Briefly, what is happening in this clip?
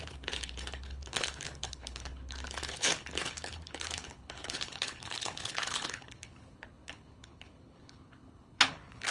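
Gold foil wrapper crinkling as it is unwrapped by hand.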